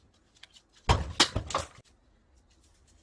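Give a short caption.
Brass plumbing fittings being handled.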